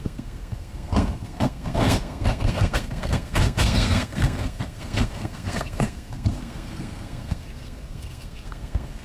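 Hands handling a large corrugated cardboard box: a run of knocks, scrapes and rustles for about five seconds, then mostly quiet with a single click near the end.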